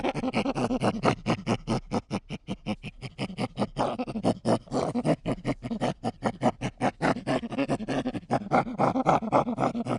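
An animal calling in a fast, rhythmic run of harsh pulses, several a second, with no break.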